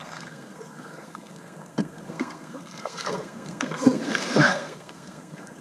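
Water splashing as a small hooked wels catfish thrashes at the surface while being played on a spinning rod. There is a sharp knock about two seconds in, and the splashing is loudest between four and five seconds.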